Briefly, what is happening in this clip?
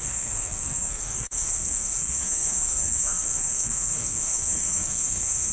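Steady high-pitched chorus of insects, a continuous shrill drone.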